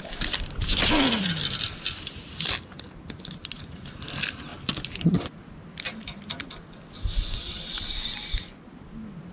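Spinning reel being cranked by hand to take in fishing line: irregular clicks and rattles from the reel's handle and gears, with two longer stretches of whirring, about half a second in and again near seven and a half seconds in.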